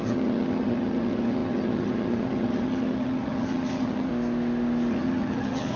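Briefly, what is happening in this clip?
Electrical appliance running with a steady mains hum.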